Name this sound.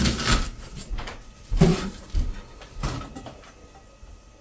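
knocks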